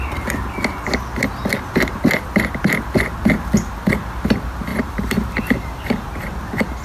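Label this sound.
lawn mower blade nut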